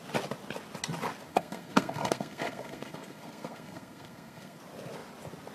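A horse's hooves striking muddy, partly icy ground as it runs off, irregular hoofbeats for about the first three seconds that then fade, with a few more near the end.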